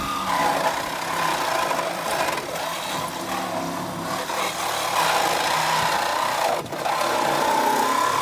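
A hydraulic rescue tool (jaws of life) working on a car's door pillar, driven by an engine-powered hydraulic pump: a steady whine that wavers up and down over the engine's hum, with a brief break about six and a half seconds in.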